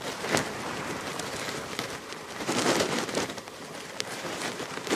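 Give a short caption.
Fabric windsock snow goose decoys flapping in gusty wind, a dense run of quick snaps and rustling that surges louder in irregular gusts.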